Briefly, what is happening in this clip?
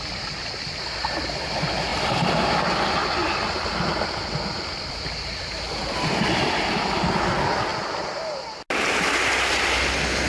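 Small sea waves lapping and washing over a pebble shore, a steady wash of water.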